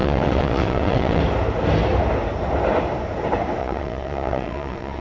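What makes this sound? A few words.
electric train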